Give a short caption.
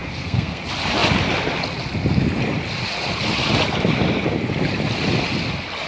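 Wind buffeting the microphone in uneven gusts over a steady rushing hiss.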